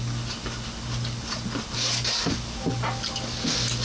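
Mouth chewing a seedless grape with the lips closed: a short wet smack about halfway through, then a few soft clicks about half a second apart. A low hum pulses on and off underneath.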